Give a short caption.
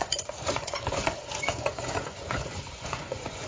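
Hand-cranked metal meat grinder crushing frozen ice pops: a dense, continuous crunching and crackling full of fine clicks as the ice is forced through the auger and plate.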